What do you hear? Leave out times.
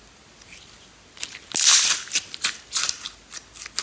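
Sticky slime being pulled and stretched by hand in a glass dish, crackling and popping as it tears and lets go, in two bursts.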